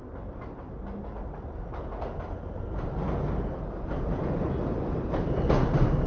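An R142 New York City Subway train pulling into the station, growing steadily louder. Its wheels click over the rail joints, and a low steady hum from the train joins about halfway through.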